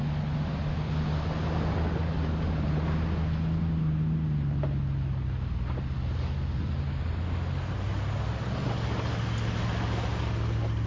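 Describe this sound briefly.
A four-wheel drive's engine running steadily under load while water rushes and splashes around the vehicle, as in a river crossing.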